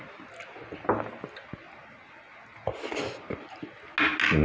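Soft eating sounds, faint mouth noises and a few small clicks. About four seconds in comes a sharp click and then a short drawn-out sound from a person's voice, the loudest thing here.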